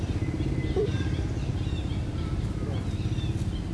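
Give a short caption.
A steady low rumble, like a motor running nearby, with faint high bird chirps scattered over it.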